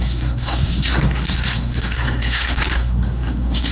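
A Pro Set football card pack's paper wrapper being torn open and crinkled by hand: irregular crackling with small tearing sounds.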